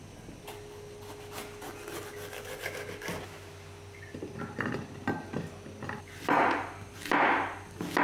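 Kitchen knife chopping on a wooden cutting board: a few light taps, then three loud chops less than a second apart near the end.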